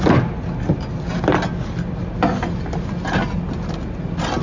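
A screwdriver and a putty knife knocking and scraping on the charred ceramic fire coating of a test plate and the workbench under it: about five irregular sharp knocks, the loudest just after the start and near the end.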